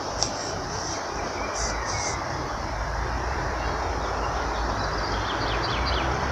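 Outdoor ambience: a steady low hiss of background noise with faint, scattered bird chirps, a few more of them near the end, and a single small click under half a second in.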